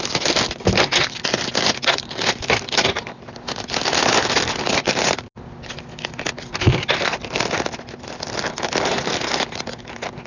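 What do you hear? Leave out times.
Plastic packaging crinkling and rustling in irregular bursts as a poly bubble mailer and clear cellophane candy bags are handled, broken by a few abrupt cut-offs.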